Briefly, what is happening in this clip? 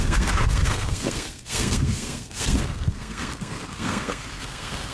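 Dry foam massage sponges squeezed and rubbed close to the microphone: a continuous scratchy, crackly rustle with a few soft thumps of handling and short pauses between squeezes.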